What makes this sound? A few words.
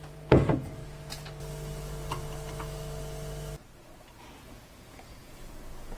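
shaker bottle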